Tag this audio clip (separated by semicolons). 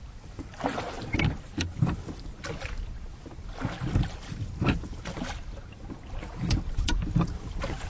boat; creak; river; rowing; rowlock